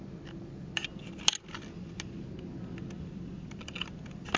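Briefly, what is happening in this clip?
Camera handling noise: scattered sharp clicks and knocks.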